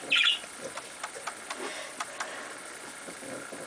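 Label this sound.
budgerigar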